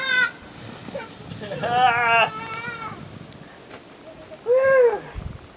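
A toddler's high-pitched voice calling out three times while riding a sled down a snowy slope, the last call rising and then falling in pitch.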